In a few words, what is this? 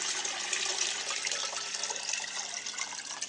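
pouring water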